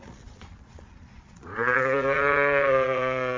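A young calf bawling once: a single long call of about two seconds that starts about one and a half seconds in and drops in pitch as it cuts off. The calf is being halter-broken and calls as it is led on the rope.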